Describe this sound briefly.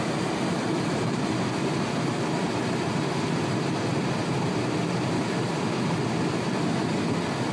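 Steady road and engine noise inside a car driving on a freeway.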